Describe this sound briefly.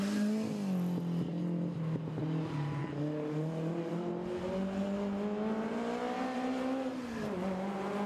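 Alfa Romeo Giulia GTAm race car's twin-cam four-cylinder engine revving hard under full throttle, its pitch climbing and falling with the throttle and gear changes.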